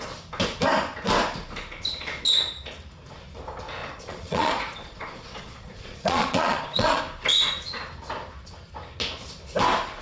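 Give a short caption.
Gloved punches landing on a hanging heavy bag.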